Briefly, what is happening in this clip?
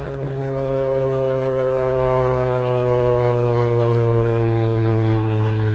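Propeller-driven airplane flying over.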